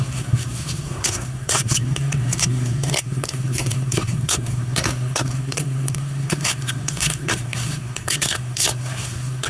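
A small hand tool scraping and picking at loose soil: a quick, irregular run of sharp scratches and clicks, over a steady low hum.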